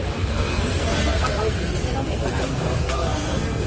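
Voices of people talking in the background over a steady low rumble.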